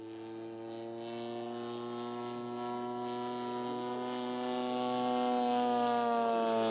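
Engine and propeller of a large-scale RC Hawker Sea Fury warbird model in flight, growing louder as it approaches and passing overhead, its pitch falling as it goes by near the end.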